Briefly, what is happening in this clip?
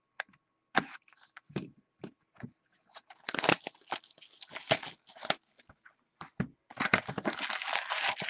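Plastic shrink wrap being cut and torn off a box of 2018-19 Upper Deck Ice hockey cards, crinkling in short irregular bursts.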